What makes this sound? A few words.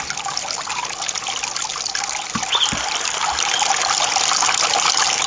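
stream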